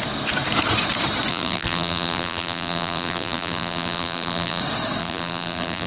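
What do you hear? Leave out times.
Aluminium foil crinkling and clicking as hands shift raw pork chops and tuck vegetables among them in a foil-lined pan. The sounds are scattered.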